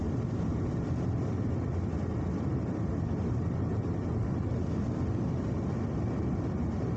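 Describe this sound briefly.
Steady road and engine noise heard from inside a car's cabin as it drives at highway speed, with a strong low rumble.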